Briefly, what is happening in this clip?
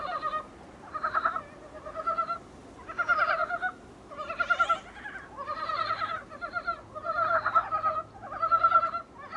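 A chorus of Dybowski's brown frogs (Rana dybowskii) calling.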